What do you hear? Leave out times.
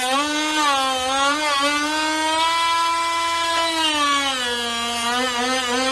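High-speed rotary grinder with a carving burr cutting into tamarind wood.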